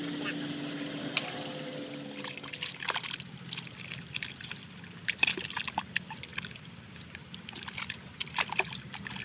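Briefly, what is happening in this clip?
Wet paddy mud and shallow water sloshing and squelching as a person wades through a flooded rice seedbed and smooths the mud by hand, with many small wet clicks and splats.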